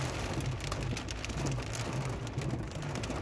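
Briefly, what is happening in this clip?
Car driving in rain: a low engine and road rumble that swells and eases under a steady hiss of rain and tyres on the wet road.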